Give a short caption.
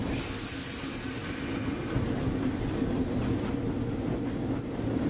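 GE U15C diesel-electric locomotive heard from its cab.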